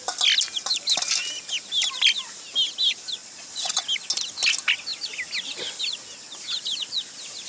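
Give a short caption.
A flock of young chickens peeping and clucking in many short, high chirps as they peck at grain.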